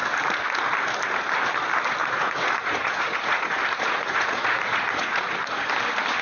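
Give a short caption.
An audience clapping steadily in a hall.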